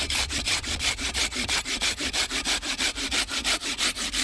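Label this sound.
hand saw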